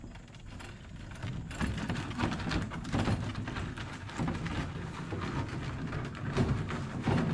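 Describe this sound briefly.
Small wheels under a heavy wooden cabinet rumbling as it is pushed.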